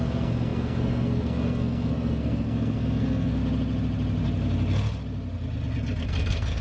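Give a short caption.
1968 Chevrolet C20 pickup's engine idling steadily.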